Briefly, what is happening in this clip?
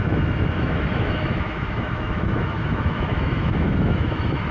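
Boeing 747's four jet engines running at taxi power: a low rumble that swells and fades, with a faint steady high whine over it.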